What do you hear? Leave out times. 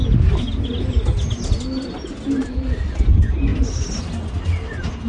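Pigeons cooing softly.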